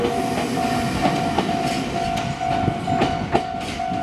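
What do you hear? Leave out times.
Japanese level-crossing warning bell ringing steadily while a red Meitetsu electric train passes close by, its wheels clattering over rail joints and points for most of the time.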